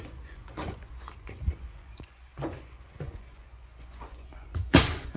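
A travel trailer's entry door and screen-door latch being worked as someone steps in: scattered clicks and knocks, the loudest a sharp knock about four and a half seconds in.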